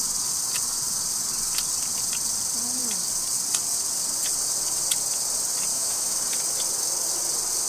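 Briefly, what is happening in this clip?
Steady, high-pitched chorus of insects shrilling without a break, with a few faint clicks over it.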